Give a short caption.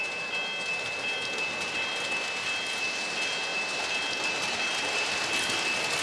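O-gauge model trains rolling on three-rail track: a steady rushing hiss of metal wheels on rail.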